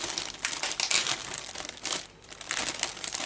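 Clear plastic bag holding model-kit sprues crinkling as it is handled, a run of crackly rustles with a short lull about two seconds in.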